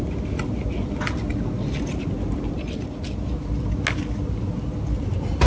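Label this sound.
knife handling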